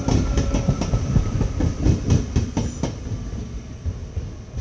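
NS VIRM double-deck electric train rolling into the station on the track beside the platform, its wheels clattering in quick clicks. After about three seconds the clatter thins out and fades.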